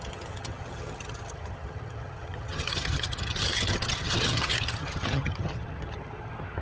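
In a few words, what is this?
plastic sheet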